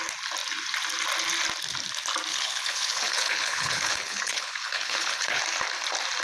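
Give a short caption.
Kebabs shallow-frying in hot oil in a pan.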